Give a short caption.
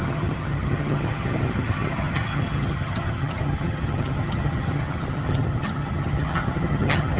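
Grab dredger's crane working.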